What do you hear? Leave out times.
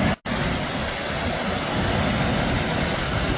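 Water of a small, low waterfall spilling over rocks into a shallow stream.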